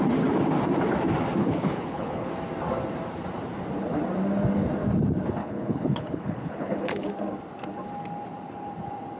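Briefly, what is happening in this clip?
A level-crossing bell rings in steady pulses as a yellow Seibu Ikebukuro Line commuter train approaches.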